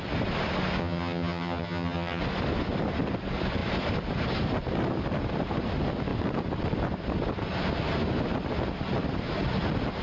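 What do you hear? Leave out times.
Wind buffeting the microphone of a moving vehicle over steady road and traffic noise, with a steady low hum underneath.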